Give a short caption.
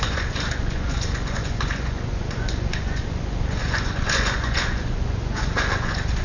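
Clear plastic parts bag crinkling and rustling as it is handled, in several short bursts over a steady low hum.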